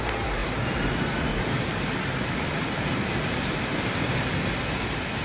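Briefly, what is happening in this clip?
A small bit of potassium nitrate and sugar rocket fuel coated in gloss car paint burns with a steady, even noise, holding a stable burn throughout.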